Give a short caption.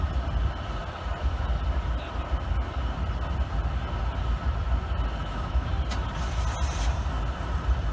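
Diesel freight locomotive running as it pulls a train slowly through a rail yard, a steady low rumble heard at a distance.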